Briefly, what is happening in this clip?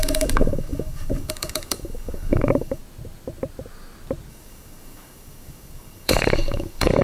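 Ratchet wrench clicking in short rapid runs as it is swung back and forth on the cylinder-head nuts of a 6.5L diesel, pulling them to their final 100 foot-pounds on new head studs. Sparse ticks follow.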